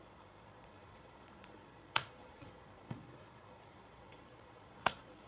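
Small Lego plastic pieces being snapped together by hand: two sharp clicks about three seconds apart, with a few faint ticks of handling between them.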